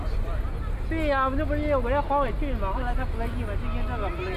walking in the park, Binaural recording, Zoom H6+ Soundman OKM II
Shanghai, China, 23 November, 16:45